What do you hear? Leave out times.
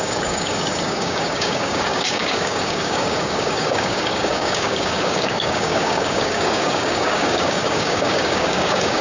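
Thin split-bamboo strips clicking and tapping against one another as they are woven by hand into a lattice.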